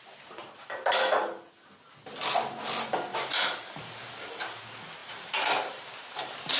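Sharp metallic knocks and clinks from steel frame parts and bolted fittings being handled while a trike's front fork and handlebar steering are fitted, a handful of separate strikes, with a steadier rattling noise near the end.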